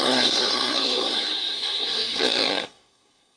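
A long, drawn-out fart noise at a steady pitch, ending in a short louder blast about two and a half seconds in.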